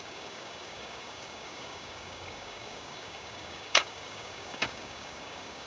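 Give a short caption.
A steady hiss.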